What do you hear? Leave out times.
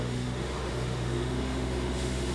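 Mini excavator's diesel engine running steadily under hydraulic load as the boom swings and the bucket lifts and curls, heard from the operator's seat.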